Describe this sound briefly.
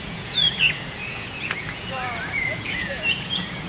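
Several birds singing, with many short chirps and trills overlapping, over a faint low background rumble.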